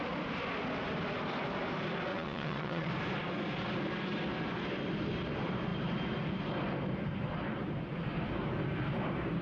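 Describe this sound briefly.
Twin-jet airliner climbing out after takeoff.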